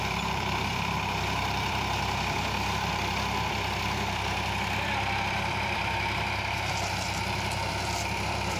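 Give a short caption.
Sonalika DI 745 tractor's diesel engine running steadily under load, driving a rotavator that churns through the soil.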